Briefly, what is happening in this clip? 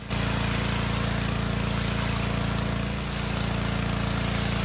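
Dewalt 3300 psi gas pressure washer running steadily under load while its wand, fitted with the green tip, sprays water onto a rug.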